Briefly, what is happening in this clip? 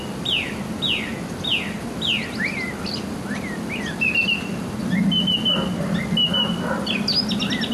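Small songbirds chirping and calling in short, scattered notes.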